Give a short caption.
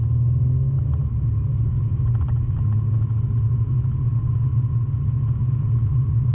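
Steady low rumble of a Nissan 350Z driving, heard from inside the car: engine and road noise.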